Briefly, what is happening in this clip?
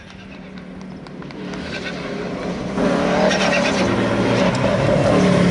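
Subaru Impreza rally car's flat-four engine revving hard on a gravel stage, the pitch climbing and dropping with gear changes and throttle lifts, over the hiss of tyres on loose gravel.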